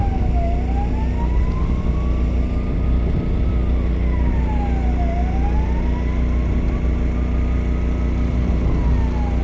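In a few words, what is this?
siren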